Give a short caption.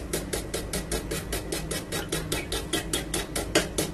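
Raw egg being beaten with a utensil in a small wooden bowl.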